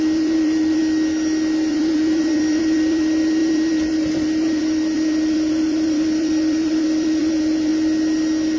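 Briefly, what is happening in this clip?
Bee vacuum running steadily, its motor giving a constant hum with a rushing hiss of air.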